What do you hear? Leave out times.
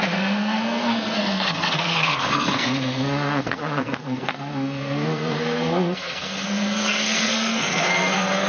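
Škoda Fabia Rally2 rally car's turbocharged four-cylinder engine driven flat out on a forest stage, revs climbing and dropping sharply through quick gear changes in several short passes. Loose gravel and grit hiss and spray from the tyres as the car slides through the bends.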